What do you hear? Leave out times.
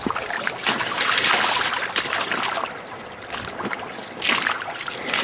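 Feet splashing and sloshing through a shallow, stony stream in quick, irregular steps, over the running water of the stream.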